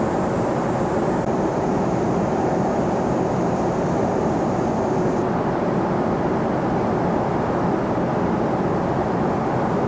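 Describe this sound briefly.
Steady airliner cabin noise in flight: the even, unbroken sound of the engines and airflow heard from inside the passenger cabin.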